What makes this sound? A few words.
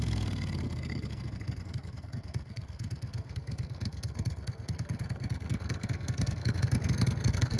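motorcycle engine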